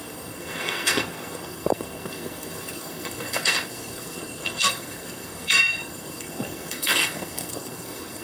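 Metal spatula scraping and clicking against a nonstick skillet: about six short strokes, the loudest about six seconds in.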